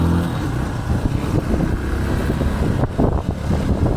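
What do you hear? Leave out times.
Motorcycle engine running under way, heard from the rider's seat.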